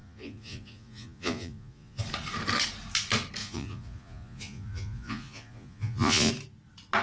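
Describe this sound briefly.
Sharp plastic clicks and snaps as the cover of a Whirlpool washing machine door lock is pried off with needle-nose pliers. The clicks come irregularly.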